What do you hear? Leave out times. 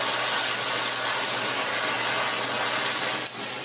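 Stick-welder arc crackling and hissing as a cutting and chamfering electrode burns into steel plate at 160 amps, over a low steady hum.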